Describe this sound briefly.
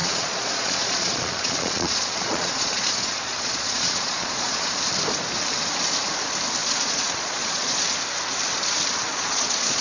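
Steady rushing hiss of water spraying and splashing from a running concrete hydraulic ram pump.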